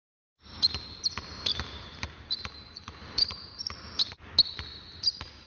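After a brief silence, a basketball bounces irregularly on a hardwood gym floor while sneakers give short, high squeaks, with some echo after the bounces.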